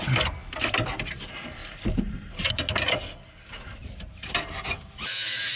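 A run of irregular metal knocks and clanks at the seized, rusted RV step mechanism. About four and a half seconds in, a high-speed cutoff wheel starts cutting the metal with a steady, slightly wavering high whine.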